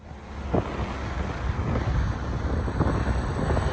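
Low, steady road rumble of a car being driven, heard from inside the car, with wind buffeting on the microphone. It fades in at the very start, and a couple of light knocks sound through it.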